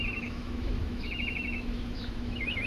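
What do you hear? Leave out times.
Several small birds chirping and calling: many quick down-slurred chirps.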